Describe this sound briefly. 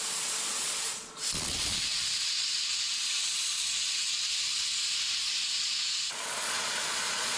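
Plasma cutter torch gouging out a weld in steel: the steady loud hiss of the compressed-air plasma arc, scarfing the weld metal away.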